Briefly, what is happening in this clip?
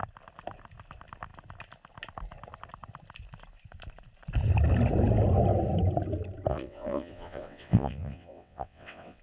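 Heard underwater.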